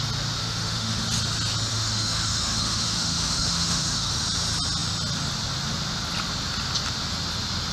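Steady high-pitched insect chorus, with a low steady hum underneath.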